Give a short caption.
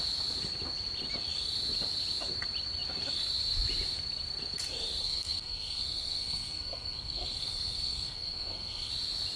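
Insects calling in a steady high-pitched chorus.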